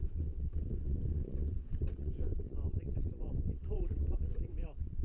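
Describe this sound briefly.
Wind buffeting the microphone on an open boat at sea, a constant low rumble.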